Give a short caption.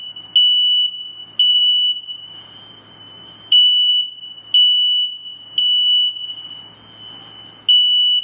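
Kidde i12060 hardwired smoke alarm sounding its test alarm while its test button is held: loud, high-pitched beeps in sets of three with a pause between sets, the temporal-three evacuation pattern.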